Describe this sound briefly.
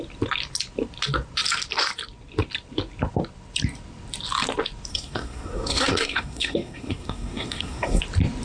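Close-miked mouth sounds of biting and chewing soft, juicy mango pulp: a run of irregular wet clicks, smacks and squelches.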